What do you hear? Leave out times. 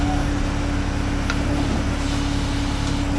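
Heavy diesel engine running steadily with a low hum.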